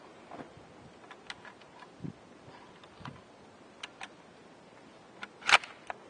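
Scattered metallic clicks and clacks from a bolt-action Japanese Type 99 rifle being handled and worked between shots, with one sharp, louder clack about five and a half seconds in.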